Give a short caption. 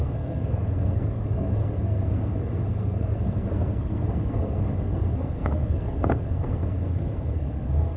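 Concrete mixer truck's engine running with a steady low rumble, with a few faint clicks over it.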